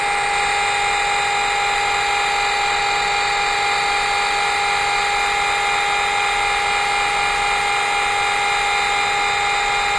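Class 66 diesel locomotive's fuel priming pump running as a steady electric whine with no change in pitch or level, played back through the small speaker of an OO gauge model's DCC sound decoder. It is the priming stage of the start-up sequence, before the engine fires.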